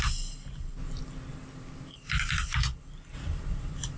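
Computer keyboard keys tapped in a quick run of about five strokes, a little past halfway, as a number is typed into a field, over a faint low hum.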